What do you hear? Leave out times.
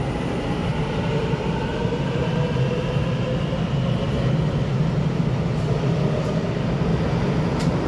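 Taiwan Railway EMU900 electric commuter train pulling out along an underground station platform: a steady rumble of wheels and running gear, with the traction motors' whine rising gently in pitch as it gathers speed.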